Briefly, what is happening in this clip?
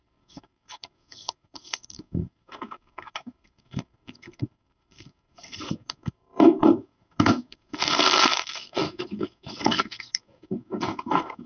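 Topps Tribute baseball card box and its wrapped packs being opened by hand.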